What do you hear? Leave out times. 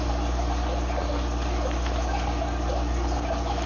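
Aquarium sponge filter bubbling steadily, small bubbles blipping and trickling up the uplift tube over a low steady hum.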